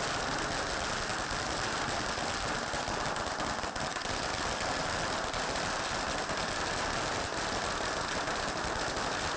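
A long string of firecrackers (a ladi chain) going off on the road in a rapid, unbroken run of bangs.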